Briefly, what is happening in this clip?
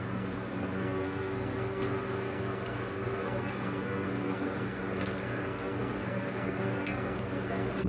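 The parts of a disassembled water pressure pump are being handled: the plastic motor half with its impeller is separated from the wet pump housing.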